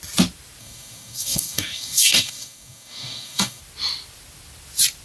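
Foil Magic: The Gathering cards being handled: a few short clicks and slides, about one a second, as cards are pulled from the stack and tucked behind it.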